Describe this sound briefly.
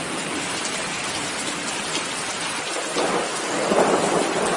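Heavy rain falling steadily, with thunder rumbling in about five slow rolls.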